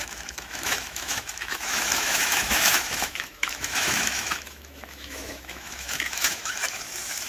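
Clear plastic packaging wrap crinkling and rustling in uneven spells as it is cut with scissors and pulled away by hand.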